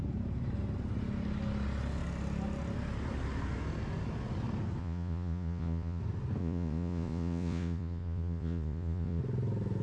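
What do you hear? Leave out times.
A small vehicle engine running steadily.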